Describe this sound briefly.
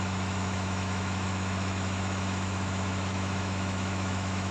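A purse-seine fishing boat's engine running steadily while under way, with an even low drone that does not change.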